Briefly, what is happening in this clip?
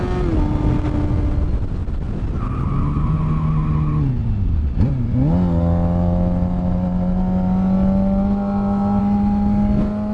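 Motorcycle engine under way, climbing in pitch as it accelerates through a gear.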